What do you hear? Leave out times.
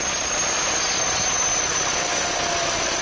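Caterpillar D7 crawler bulldozer's diesel engine running under load as it pushes dirt, with a steady high squeal that wavers slightly in pitch throughout.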